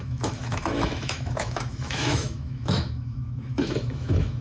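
Handling noises: scattered clicks and taps with a little rustling as packaging and small items are moved about, the sharpest click about three seconds in and a heavier knock near the end, over a low steady hum.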